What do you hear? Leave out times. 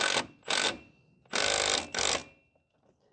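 A power wrench runs in short bursts to snug up the mounting bolts of a new wheel hub assembly. There are four quick bursts.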